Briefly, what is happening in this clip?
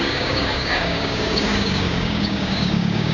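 Car engines running.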